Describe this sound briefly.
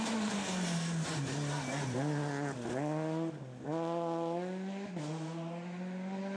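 A rally car's engine revs hard through the gears, its pitch climbing and falling again and again as it accelerates, shifts and brakes.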